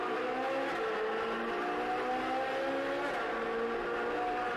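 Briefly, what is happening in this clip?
Ferrari 458's naturally aspirated V8 through a full Novitec exhaust, accelerating hard in a tunnel.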